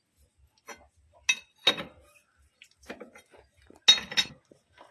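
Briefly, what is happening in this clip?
Sharp metal clinks of a spanner being fitted and turned on the nut of a tractor's steering tie-rod end as it is tightened. The clinks come in scattered clusters.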